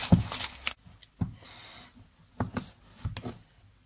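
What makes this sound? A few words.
food packaging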